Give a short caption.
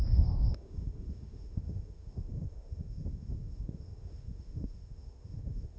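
Insects chirping in a steady, fast-pulsing high trill, over a loud low rumble.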